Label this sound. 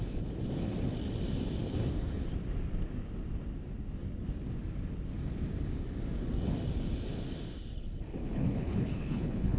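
wind noise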